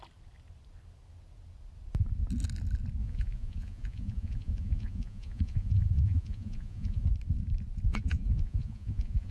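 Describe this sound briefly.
Underwater sound heard through a submerged camera: a muffled low rumble of moving water, with scattered sharp clicks.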